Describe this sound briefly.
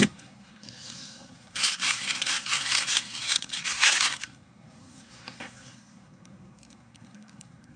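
Split firewood being taken out of a plastic tote and laid on a campfire: four bursts of crunching and rustling from dry leaves and a crinkling plastic bag, with a few sharp knocks of wood on wood.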